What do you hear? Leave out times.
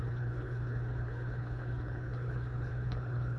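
Outboard motor running at a steady speed, pushing an inflatable boat upriver.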